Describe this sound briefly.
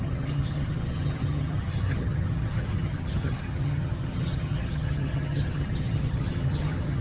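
Outdoor background noise, mostly a low, uneven rumble.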